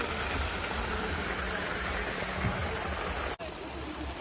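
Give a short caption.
Rainwater pouring off a building in a thick torrent and splashing onto paving, a loud steady rushing noise.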